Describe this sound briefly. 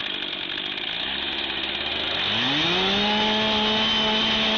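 Two-stroke chainsaw idling.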